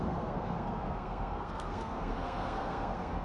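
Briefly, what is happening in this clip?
Road traffic on a city street.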